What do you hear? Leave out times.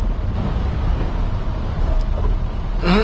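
Passenger coach driving, its engine and road noise a steady low drone in the driver's cab.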